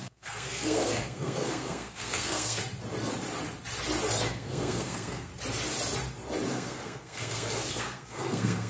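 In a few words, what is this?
hand plane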